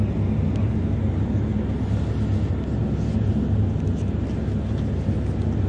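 Steady low hum of a ship's engines and machinery, an even drone without change.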